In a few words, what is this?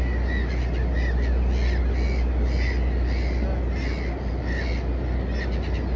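birds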